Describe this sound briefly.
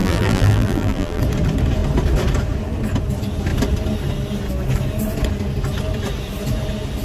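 Caterpillar 320E hydraulic excavator's diesel engine running steadily under digging load, heard from the operator's cab as the boom and bucket work soil.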